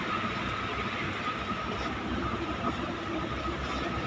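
Steady background hiss of a shop's room tone, with a faint steady high whine running under it.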